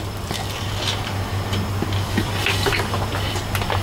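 A man chewing a mouthful of hot dog in a bun: a few faint, soft clicks, heard over a low steady hum.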